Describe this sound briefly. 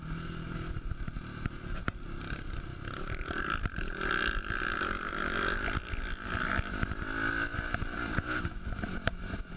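Yamaha four-stroke single-cylinder dirt bike engine heard from on board, running under changing throttle so its pitch keeps rising and falling. Short knocks and clatter from the bike run through it as it rides over a bumpy dirt trail.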